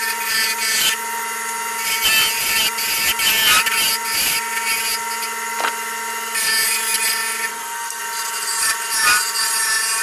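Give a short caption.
Wood lathe motor running with a steady whine while a turning tool cuts the spinning wooden handle blank.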